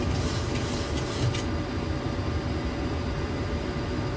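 Steady flight-deck noise of a Boeing 737-800 in flight on approach: a constant low rush of air with a faint steady hum.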